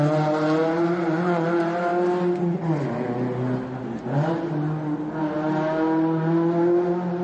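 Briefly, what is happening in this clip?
Car engines revving hard as racing cars accelerate past, the engine note rising and falling in pitch as each one goes by.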